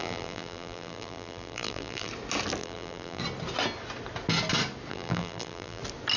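Irregular clicks and light metallic clatter of a car radio's sheet-metal chassis and CD player mechanism being handled and fitted back together, with two sharper knocks about four and a half seconds in.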